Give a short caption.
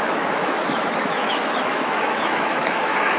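Birds giving short, high chirps now and then, about eight in all, over a steady outdoor hiss.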